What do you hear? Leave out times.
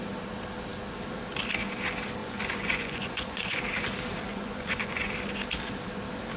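Small irregular clicks, taps and light rustling of the plastic parts of a Sony DSC-W830 lens barrel being handled and worked with metal tweezers, over a faint steady hum.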